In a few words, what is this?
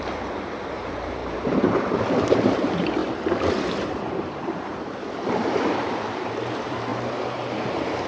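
waves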